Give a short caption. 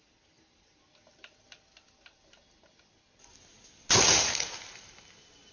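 Homemade PVC-pipe calcium carbide cannon firing: a few faint clicks.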